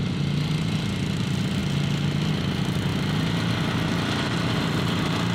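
ATV towing a tow-behind field mower, its engine running steadily while mowing, a little louder near the end.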